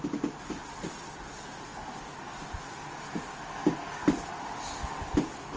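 A baby's short grunts and soft vocal sounds while crawling, a few near the start and more, a little louder, in the second half.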